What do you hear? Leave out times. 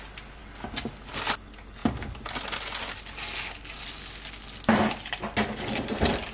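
Crinkling and rustling of Chapagetti seasoning sachets being handled and emptied, with a few sharp clicks and knocks.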